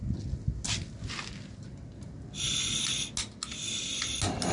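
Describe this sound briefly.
A few sharp clicks and knocks.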